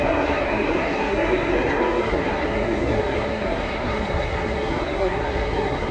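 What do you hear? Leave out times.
SMRT C830 metro train running between stations, heard from inside the carriage: a steady rumble of wheels on rail with a fainter whine that rises and falls in pitch.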